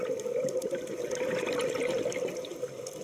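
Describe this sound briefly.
Scuba diver breathing through a regulator underwater.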